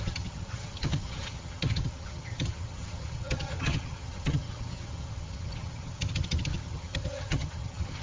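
Computer keyboard being typed on: irregular keystrokes, some in quick runs and others single, with short pauses between.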